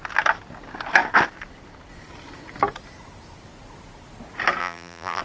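A handful of short, sharp knocks or clacks at irregular intervals, the loudest about half a second in.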